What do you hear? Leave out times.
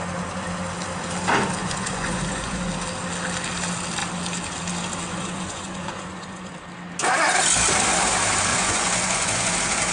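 1957 Ford Fairlane 500's Thunderbird Special V8 idling steadily.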